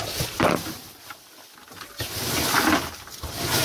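A gloved hand scraping soiled hay and rabbit droppings across the wooden floor of a rabbit hutch: one short, sharp scrape about half a second in, a pause, then rustling of straw near the end.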